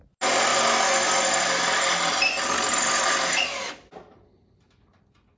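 Electric drill running steadily for about three and a half seconds, drilling a bolt hole through the battery hold-down bracket, then stopping abruptly.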